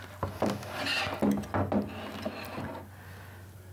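Handling noise from a small metal-cased HF radio and its cables being turned around on a desk: about half a dozen light knocks and clicks in the first two seconds, then quieter rustling.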